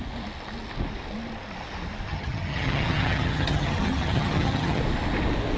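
Wind buffeting the microphone over the rumble of mountain bike tyres rolling down a dirt singletrack, with a few sharp clicks from the bike.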